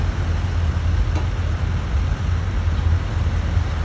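Heavy diesel excavators working across the water, heard as a steady low engine rumble.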